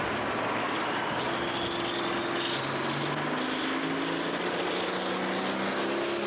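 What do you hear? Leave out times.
Turbocharged diesel engine of a super stock pulling tractor under full load as it pulls the sled.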